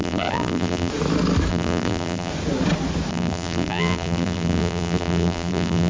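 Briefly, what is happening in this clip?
Siamese queen cat purring softly and steadily while her kittens nurse. Three faint short high mews break in, and there are a couple of soft knocks.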